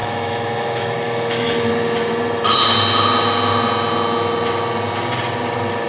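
A steady droning hum made of several held tones, with a brighter, higher tone that cuts in suddenly almost three seconds in and fades over about a second.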